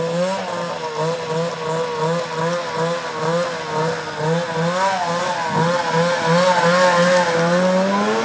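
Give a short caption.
Arctic Cat ZL600 snowmobile's two-stroke engine running at low revs with a wavering, pulsing note as the sled creeps forward.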